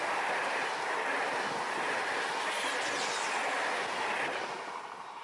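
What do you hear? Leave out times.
High-speed electric passenger train passing close at speed.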